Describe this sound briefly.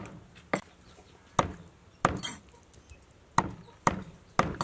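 Cleaver chopping raw beef on a thick round wooden chopping block.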